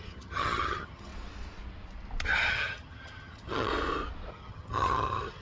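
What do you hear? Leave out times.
A rock climber's heavy, rhythmic breathing under exertion on the wall.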